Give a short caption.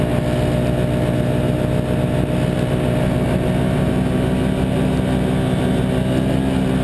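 Can-Am 1000 XT ATV's V-twin engine running steadily under load while the tracked machine rides through snow.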